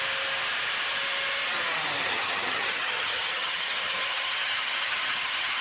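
Biscuit joiner's electric motor running steadily at full speed: a loud, even rushing noise with a faint steady whine.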